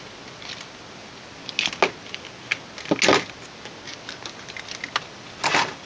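Small scattered clicks and light rattles of hands handling thin wires and a plastic snap-off utility knife, the loudest a short clatter about three seconds in. Near the end comes a brief scrape as the knife blade is worked against the wire to cut it.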